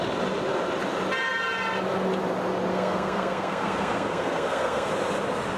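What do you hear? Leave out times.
Boeing 787-9 Dreamliner's twin turbofan engines at takeoff thrust during the takeoff roll and rotation, a steady loud roar.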